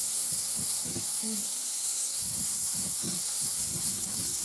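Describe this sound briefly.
Thin slices of beef sizzling on an electric indoor grill plate: a steady hiss with irregular crackling.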